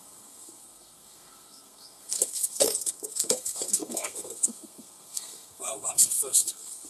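A black Labrador's claws clicking and scuffing on paving slabs as it noses a ball about: a quick, busy run of clicks and scrapes starting about two and a half seconds in.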